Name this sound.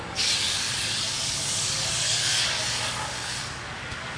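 train horn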